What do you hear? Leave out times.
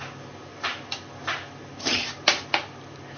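A steel spoon tapping and scraping against a metal baking tray while it spreads and smooths a thick, soft sweet mixture. About a dozen short clicks come at irregular intervals.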